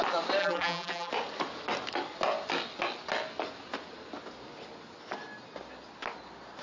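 Quick footsteps, about three a second, thinning out to occasional steps about halfway through, with a voice briefly near the start.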